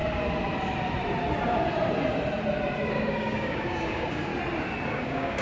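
Seoul Metro Line 8 electric subway train pulling into the platform, its several whining tones falling steadily in pitch as it slows, over a low rumble. A sharp click near the end.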